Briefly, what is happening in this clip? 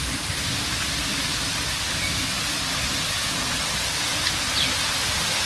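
Steady rushing hiss of falling water from a small waterfall.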